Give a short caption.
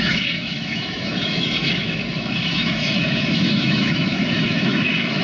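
Airbus A380's four Rolls-Royce Trent 900 turbofans running steadily as the airliner taxis and lines up for takeoff: a loud, even rush with a hum of several steady tones.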